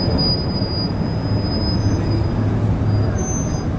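A passing vehicle's steady low rumble with thin, high-pitched squealing tones over it that come and go for about four seconds.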